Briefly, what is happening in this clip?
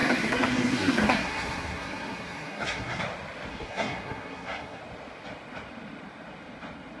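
Freight train of empty flat wagons rolling past, wheels clattering over the rail joints.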